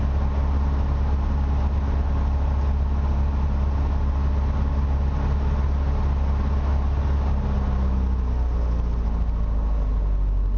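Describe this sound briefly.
Piper PA-28-140 Cherokee's four-cylinder Lycoming O-320 engine, heard from inside the cockpit, running steadily at a raised, even speed.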